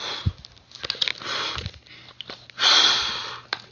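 A person breathing or hissing close to the microphone: three long, breathy exhales, with a soft low thump at the first two.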